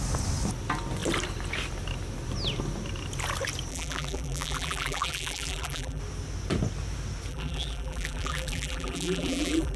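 Water splashing and trickling as raw green mangoes are washed by hand in a steel tub, with scattered clicks and knocks as the fruit is handled.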